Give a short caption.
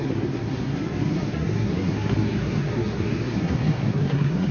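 Steady rumble of passing road traffic.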